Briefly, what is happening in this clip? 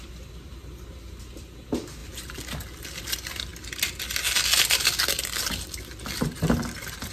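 Fresh green cabbage leaves being torn apart by hand and dropped into a pan holding a little water: crisp tearing and rustling, with a few short knocks.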